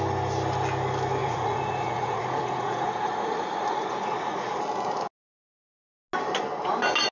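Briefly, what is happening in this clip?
Soup simmering in a Staub enameled cast-iron pot as enoki mushrooms are stirred in.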